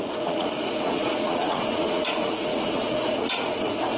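A wrench turning a lock nut off a washer trunnion bolt, giving a few sharp metal clicks at uneven intervals, over the steady hum of a neighbouring washing machine running.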